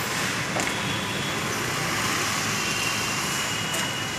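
Steady background hum of road traffic, with a faint high thin tone coming in during the second half.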